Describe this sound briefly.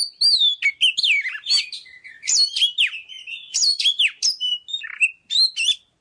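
Oriental magpie-robin (kacer) singing.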